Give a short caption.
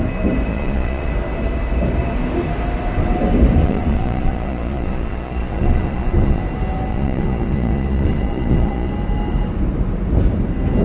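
Hong Kong double-decker electric tram running along its street track: a steady heavy rumble with scattered clicks and knocks from the wheels and car body.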